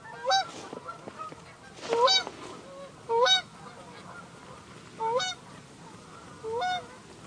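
Geese honking: about five short honks, each rising in pitch, spaced a second or two apart.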